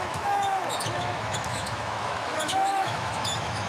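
Basketball being dribbled on a hardwood court during play, with a few short, distant calls from voices on the court over a steady low arena background.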